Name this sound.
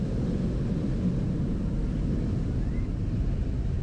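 surf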